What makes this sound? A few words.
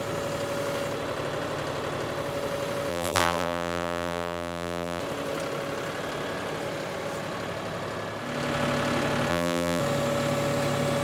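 tractor engine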